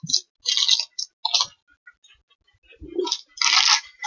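Crunchy strawberry-coated biscuit stick being bitten and chewed: a few short crisp crackles, then a louder crunch near the end.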